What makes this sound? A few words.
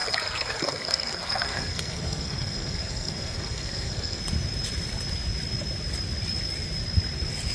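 stream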